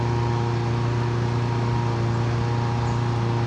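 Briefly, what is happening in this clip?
A steady mechanical drone from a running machine: a low hum with several held tones over a broad rushing haze.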